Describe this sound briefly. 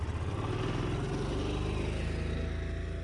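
2008 Kawasaki Mule utility vehicle's engine idling with an even pulsing beat.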